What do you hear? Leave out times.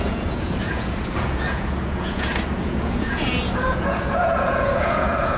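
Giant panda calling.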